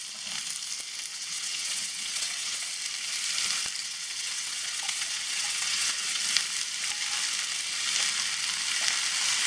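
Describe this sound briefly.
Chopped snake gourd frying in hot oil in a stainless steel kadai: a steady sizzle, with scattered clicks and scrapes of a metal slotted ladle stirring the pieces.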